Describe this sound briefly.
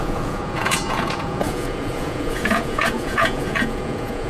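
A small machine runs with a steady hum.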